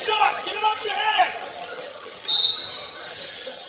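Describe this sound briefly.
Voices calling out across a large wrestling hall, with scattered dull thumps on the mats.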